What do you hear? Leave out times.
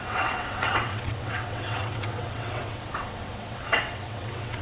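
Tea-set dishes clinking and knocking in several short, separate clatters, some with a brief ring.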